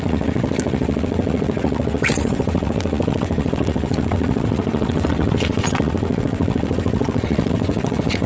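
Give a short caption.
A steady, low engine hum runs throughout.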